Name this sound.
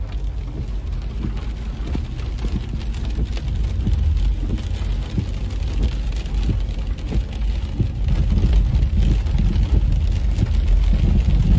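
rain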